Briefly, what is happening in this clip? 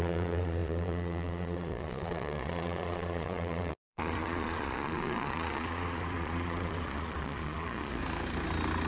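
Helicopter flying low overhead, its rotor beating in a steady rapid pulse over the engine noise.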